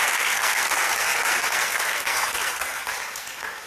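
Audience applauding, the clapping dense at first and dying away over the last second or so.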